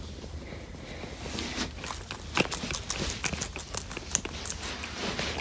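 Guinea pig eating lettuce from a bowl: faint, irregular crunching and clicking as it bites and chews.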